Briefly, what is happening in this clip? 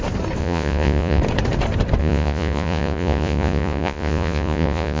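Car driving along, heard from inside the cabin: a steady low rumble of engine, road and wind noise, with frequent small clicks and rattles through it.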